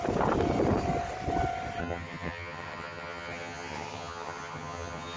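Tail of an electric train passing over a level crossing: wheel clatter on the rails for about the first second, fading away, while the crossing's warning bell rings steadily and cuts off about two seconds in. After that only a low, steady background hiss remains.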